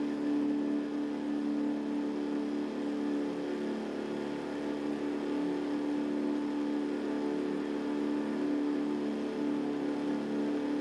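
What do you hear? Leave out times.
Boat's outboard motor running at a steady speed, an even engine drone with a constant hiss of noise above it.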